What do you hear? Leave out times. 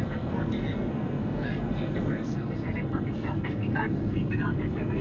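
Steady cabin noise inside a Boeing 737-700 in flight during descent: a loud, even rumble and rush from its CFM56 engines and the airflow past the fuselage.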